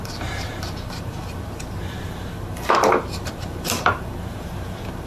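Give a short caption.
Sharp metallic clicks and knocks of a plane blade and screwdriver being worked in a wooden sharpening jig.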